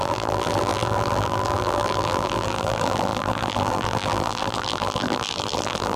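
English bulldog puppies scuffling and play-biting on a bedsheet: scattered soft clicks and rustles over a steady background hum.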